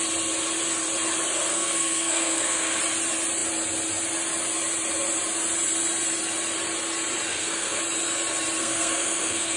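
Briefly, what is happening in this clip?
Vacuum motor running steadily with a constant hum, with no change in pitch or level.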